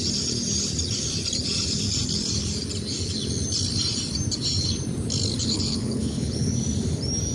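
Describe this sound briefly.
Chirping of small wild creatures over a flooded field: a dense high chatter.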